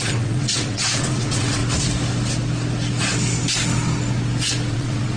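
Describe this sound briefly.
Game cards being handled on a table: about ten short, soft card slides and taps at uneven intervals, over a faint steady low hum.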